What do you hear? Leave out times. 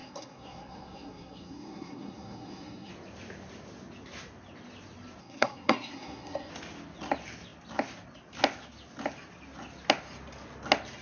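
Kitchen knife slicing bitter melon on a wooden cutting board.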